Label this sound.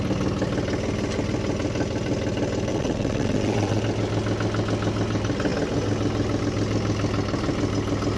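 tractor engine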